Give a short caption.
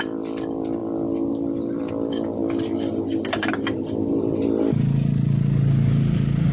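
Wooden branch poles knocking as they are laid across a pile of cut branches.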